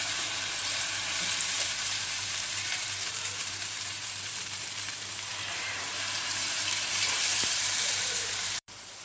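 Urad dal batter fritters (dahi bara) frying in hot oil in an iron wok: a steady sizzling hiss that cuts off suddenly near the end.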